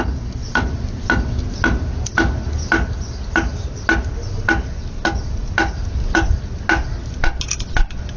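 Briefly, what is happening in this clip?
Folding pruning saw cutting through a small lapsi log in rapid, steady back-and-forth strokes.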